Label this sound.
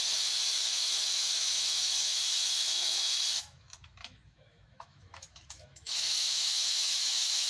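power ratchet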